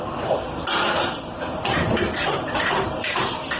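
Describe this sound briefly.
Indesit washer-dryer in its wash cycle, the drum turning and the wet laundry sloshing inside, with irregular knocks as the load drops against the drum.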